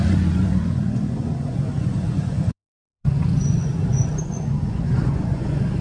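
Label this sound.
engine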